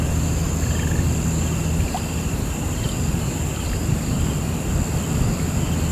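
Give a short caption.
Steady high chirring of summer insects over a low, even rush of river water, with a few faint clicks.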